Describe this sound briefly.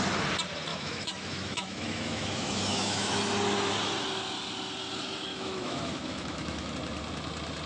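Road traffic noise of buses and trucks driving past, with engine and tyre sound.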